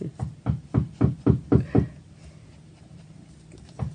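Banging, like hammering: a quick run of about a dozen sharp knocks, about six a second, that stops after two seconds.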